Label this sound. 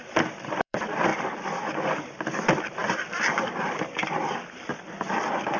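sewer camera cable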